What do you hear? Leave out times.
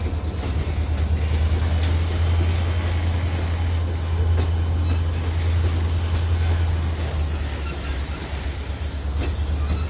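Freight train passing.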